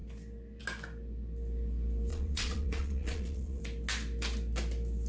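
Irregular soft clicks and taps of tarot cards being handled, several a second, over a steady low hum.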